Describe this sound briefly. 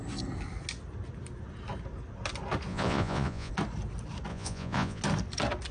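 Irregular metallic clicks, clanks and knocks as pliers grip and wrench at a small metal part pulled from a DVD player, with pieces knocking on the work table.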